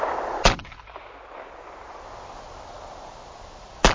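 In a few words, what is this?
pistol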